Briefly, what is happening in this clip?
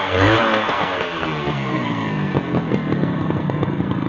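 Honda H100S CDI motorcycle's small single-cylinder four-stroke engine running and being revved.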